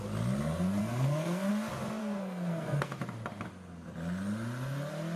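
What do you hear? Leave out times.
Off-road 4x4 competition vehicle's engine revving hard and dropping back over and over as its tyres churn through deep mud.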